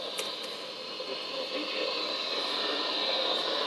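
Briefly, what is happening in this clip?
Weather radio receiver's small speaker playing the broadcast voice reading an Areal Flood Warning, barely audible under a steady hiss.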